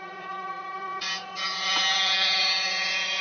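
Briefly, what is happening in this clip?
Steady whine of an electric motor running in the workshop, changing abruptly several times, with a couple of light knocks of wooden blocks being set against each other.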